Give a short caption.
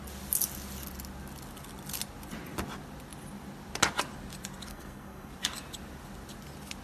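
Small clicks and light rustling from handling a small round convex mirror, its plastic swivel base and foam adhesive pads.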